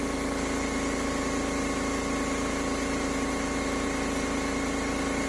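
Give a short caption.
Air compressor running steadily while compressed air blows from a hose over the aluminum quench plates to cool the steel blade during a plate quench.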